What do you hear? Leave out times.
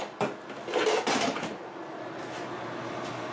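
A metal frying pan and lid being taken out and handled.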